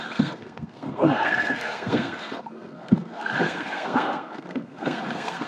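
Offshore fishing reel being cranked in short spells, a whine with each turn of the handle, as line is wound back onto the reel from a fish hooked far off. One sharp knock comes near the middle.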